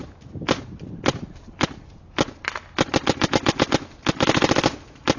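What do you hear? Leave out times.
Planet Eclipse Etha 2 paintball marker firing on compressed air.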